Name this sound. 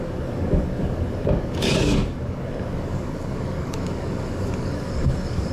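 impact driver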